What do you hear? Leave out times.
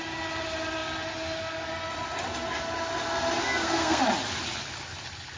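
Radio-controlled model speedboat's motor whining at a steady high pitch.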